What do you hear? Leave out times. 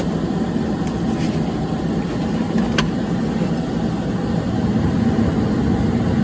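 Bryant gas furnace running as it restarts.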